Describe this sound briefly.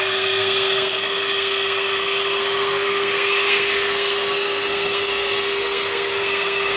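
Battery-powered hydraulic rescue ram running with a steady motor whine as it pushes a car's dashboard up and forward.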